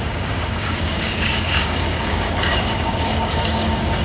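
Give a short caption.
Freight trains with Class 66 diesel locomotives and container wagons passing, a steady low rumble of engine and wheels that grows louder.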